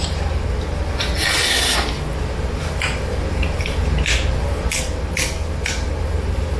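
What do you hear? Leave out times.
Cooked lobster being picked apart by hand.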